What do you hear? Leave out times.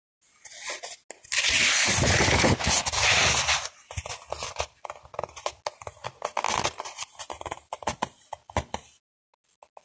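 Book pages being turned and handled.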